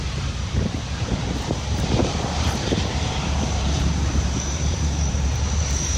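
Convair 580 turboprop airliner's engines running as it rolls along the runway: a steady low drone with a high turbine whine that grows louder in the second half.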